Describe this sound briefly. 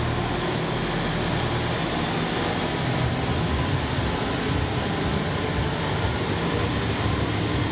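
Diesel engine of heavy Claas farm machinery running, a steady low rumble under a dense, even rushing noise.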